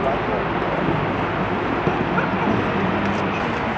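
Outdoor football training-ground ambience: a steady wash of background noise with distant voices and a few short high-pitched calls.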